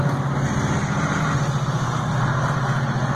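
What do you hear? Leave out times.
Steady low mechanical hum and rumble of a motor running: the roll-up grille door's operator motor driving the door closed.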